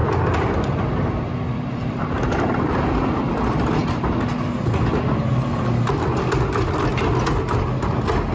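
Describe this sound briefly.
Mack LR garbage truck with a McNeilus rear-loader body running steadily, with the hydraulic cart tipper dumping a recycling cart into the hopper. Many short knocks and clatters run throughout.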